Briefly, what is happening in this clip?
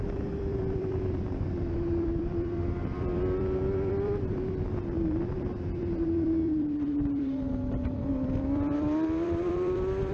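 600cc racing motorcycle engine at high revs on track, its pitch climbing in steps with short drops at the upshifts.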